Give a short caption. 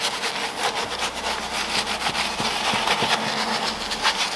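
Steady scratchy scrubbing of a car's surfaces, many quick rubbing strokes.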